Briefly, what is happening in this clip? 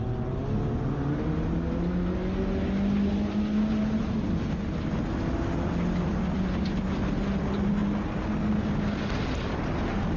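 BMW rallycross car's engine heard from onboard, under hard throttle through the gears.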